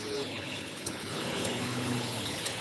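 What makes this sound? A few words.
road traffic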